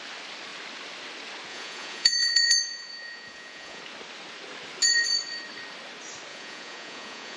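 Small metal bell, likely a hanging temple bell, struck several times in quick succession about two seconds in and again about five seconds in, each time ringing out for about a second, over a steady rush of flowing water.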